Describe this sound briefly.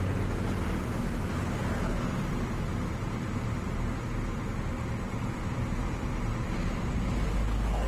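Kobelco SK200-8 hydraulic excavator's diesel engine running as the machine works its boom and bucket.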